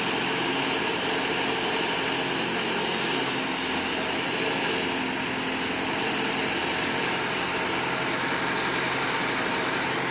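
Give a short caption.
Case backhoe loader's diesel engine running steadily while the backhoe arm works, digging soil and swinging it into a trolley.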